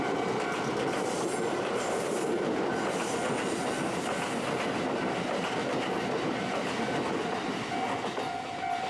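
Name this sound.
train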